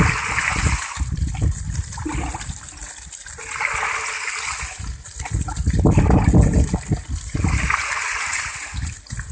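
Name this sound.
water splashing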